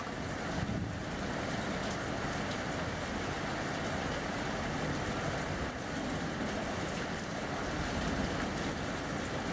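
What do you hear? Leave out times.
Steady rain falling on a paved courtyard and its plants, an even hiss.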